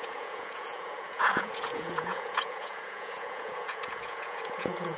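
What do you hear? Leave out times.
Steady buzzing hum with scattered light metallic clicks and taps from hands handling a CV joint and a thin metal clamp band.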